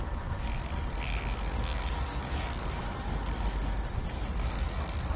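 Boat engine running under way, a steady low rumble, with wind noise on the microphone and water rushing past the hull.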